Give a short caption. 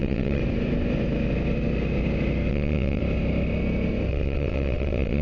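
Motorcycle engine running at road speed with steady wind noise over the windshield.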